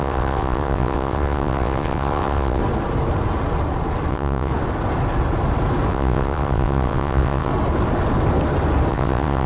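Rocket engine firing on a test stand, heard from a distance as a loud, steady rushing noise that goes on without a break.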